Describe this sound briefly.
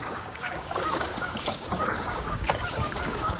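Kayak paddling: the paddle dipping and water splashing and dripping along the hull, over wind on the microphone, with birds calling throughout.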